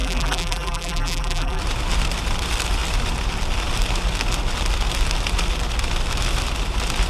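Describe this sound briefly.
Rain hitting the windshield and roof of a 2010 Toyota Camry at highway speed, heard inside the cabin as many small ticks over an even hiss. Underneath runs a steady low rumble of tyres and the car on the wet road.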